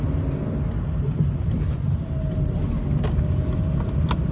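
A car driving, heard from inside: a steady low road and engine rumble, with faint regular ticking and two sharper clicks in the second half.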